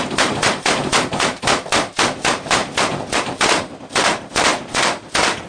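Rapid gunfire: an even run of sharp shots, about four a second, fairly faint.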